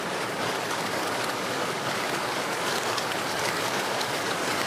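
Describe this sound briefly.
Steady rain falling: a faint, even hiss with no breaks.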